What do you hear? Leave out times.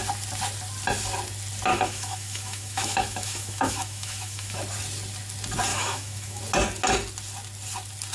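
Spatula stirring a potato and onion filling in a non-stick frying pan.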